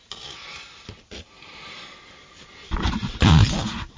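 Handling noise: a few faint clicks, then a brief louder rustling scrape with a low rumble about three seconds in, from the hand-held camera moving against the car's headliner and interior trim.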